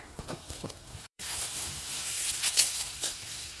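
Dry beech leaf litter rustling and crackling as a hand and body move through it on the forest floor, with many small crisp clicks. It follows a brief silent gap a little over a second in.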